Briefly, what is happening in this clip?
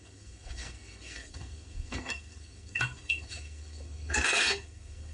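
Metal kitchen utensils knocking and clinking against a stainless steel pot and other cookware.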